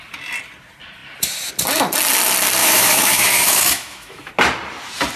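Electric drill-driver driving a screw into an auditorium chair's side frame, running for about two seconds. A single sharp knock follows about a second after it stops.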